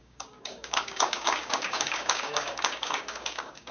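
A roomful of people applauding a nominee: many irregular hand claps begin about half a second in, swell, and die away just before the end.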